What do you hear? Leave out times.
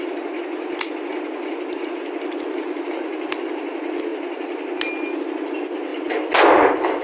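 A pistol firing film-shooting blank cartridges.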